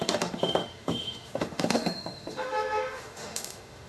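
A cardboard phone box being handled on a table: a run of knocks and rubs in the first two seconds. About three seconds in, a short pitched tone sounds in the background.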